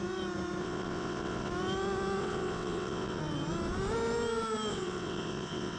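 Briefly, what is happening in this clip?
FPV drone's electric motors and propellers whining steadily, the pitch rising and falling as the throttle changes.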